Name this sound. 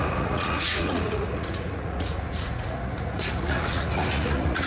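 factory machinery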